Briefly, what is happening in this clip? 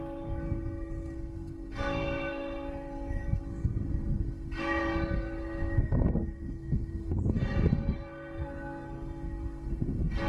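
Church bells tolling.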